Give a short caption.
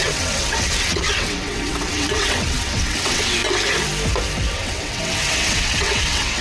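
Sliced bitter melon sizzling in hot oil in a nonstick frying pan while being stir-fried with a metal spoon, the spoon scraping and clicking against the pan again and again.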